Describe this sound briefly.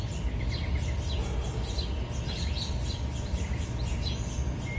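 Small songbirds chirping and calling on and off, many short high notes, over a steady low rumble and a faint hum.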